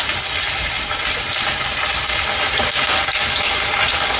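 Kipes (bulgur-and-ground-beef croquettes) deep-frying in a saucepan of very hot oil: a steady sizzle with many scattered crackles and pops.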